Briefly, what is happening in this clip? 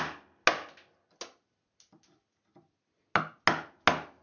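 Hammer blows on a wooden-handled chisel chopping the waste out between saw kerfs in a plywood strip. Sharp knocks come in quick bursts of three to six, with short pauses between bursts.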